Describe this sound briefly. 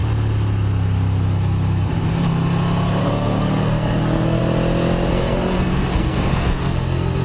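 Aprilia Tuono V4 1100 RR's V4 engine heard from the rider's seat under way, its revs climbing several times as the bike accelerates and dropping back between pulls.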